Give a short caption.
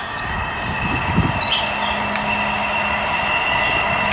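Gas burner of a homemade furnace running with a steady rushing hiss.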